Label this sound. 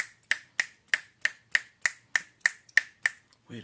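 finger snap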